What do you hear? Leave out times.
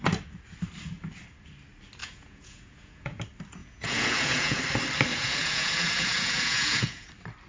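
Cordless drill-driver running in short spells to back screws out of an egg incubator's plastic controller panel.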